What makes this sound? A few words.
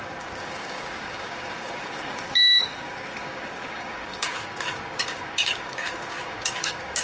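cooking utensils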